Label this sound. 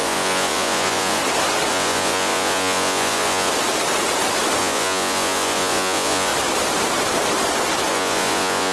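ambient noise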